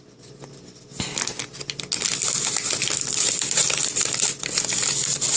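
A foil candy-mix packet crinkling as it is squeezed and worked between the fingers to empty the last of its powder, starting about a second in.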